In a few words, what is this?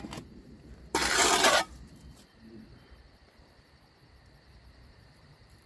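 concrete float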